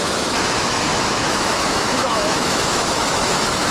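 Water pouring over a low dam spillway: a steady, even rushing. A faint voice is heard briefly a little past halfway.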